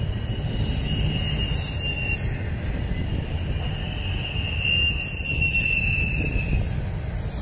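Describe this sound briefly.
A long intermodal freight train of loaded trailer and container cars rolling past with a steady low rumble of wheels on rail.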